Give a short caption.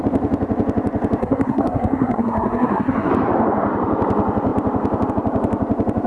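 Kawasaki KLR650's single-cylinder four-stroke engine running slowly with a fast, even thump.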